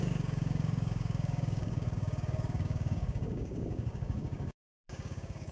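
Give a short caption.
Motorcycle engine running as it rides along, a steady low hum that grows louder and softer with the throttle.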